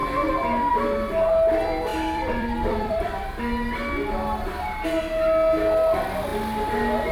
Temple Traditional Ceremony, Zoom H4n+ Soundman OKM II
Taipei City, Taiwan, August 2013